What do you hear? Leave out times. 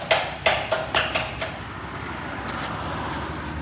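Honda CG125's single-cylinder four-stroke engine running.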